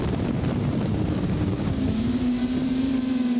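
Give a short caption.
BMW S1000RR superbike's inline-four engine at high revs, heard from on board with wind rush.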